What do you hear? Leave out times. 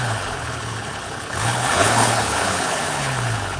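2017 Ram 1500 EcoDiesel's 3.0-liter turbo-diesel V6 revved in place.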